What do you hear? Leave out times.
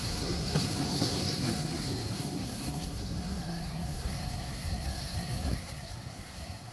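M62 diesel locomotive's two-stroke V12 diesel engine running as the light engine rolls past close by and draws away.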